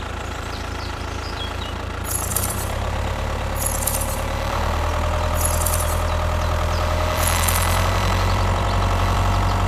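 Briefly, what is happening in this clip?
Tractor engine running steadily with a low hum and a faint rising whine, used as the soundtrack for a toy tractor.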